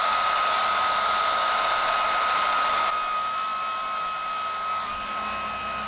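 Handheld hair dryer running: a steady rush of air under a high motor whine that rises and settles right at the start, getting a little quieter about three seconds in.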